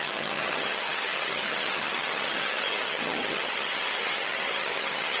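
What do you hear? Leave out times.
Steady jet engine noise from airliners on the apron: a continuous rush with a faint steady whine, without rises or falls.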